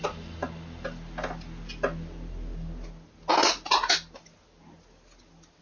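Light metallic ticks, a few to the second, as an open-end wrench works the brass OPV valve fitting of a Gaggia Classic Pro espresso machine. About three and a half seconds in comes a short, loud clatter of metal on metal, then it goes quiet.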